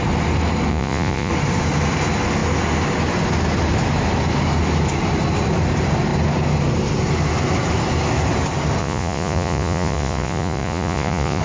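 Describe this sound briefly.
French fries production line running: a steady mechanical whir from the conveyor drives and large axial blower fans, over a low hum.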